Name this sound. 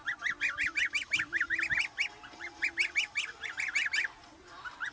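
gosling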